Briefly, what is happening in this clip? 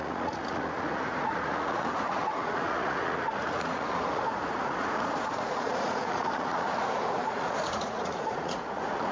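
Street traffic: cars driving past over a steady city hum.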